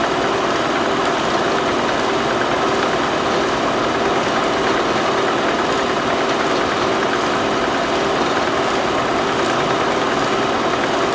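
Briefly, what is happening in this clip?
Steady machine whir and hum with faint, evenly spaced ticking, unchanging throughout and unrelated to the silent footage; likely a film projector or transfer equipment running.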